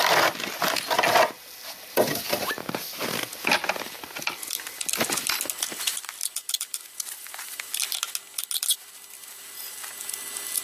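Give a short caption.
Handling noise from working on a Husqvarna 254 XP chainsaw's bar and chain by hand: clicks, metallic rattles and crinkling in about six separate spells with quiet gaps between them.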